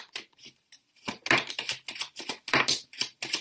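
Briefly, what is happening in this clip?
Tarot cards being handled and dealt onto a wooden table.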